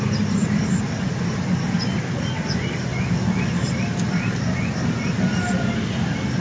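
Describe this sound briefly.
Outdoor ambience.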